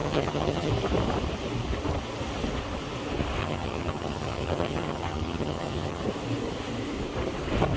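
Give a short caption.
Wind buffeting the microphone on the open deck of a catamaran under way, with sea water washing along the hull; a steady rush with a few stronger gusts.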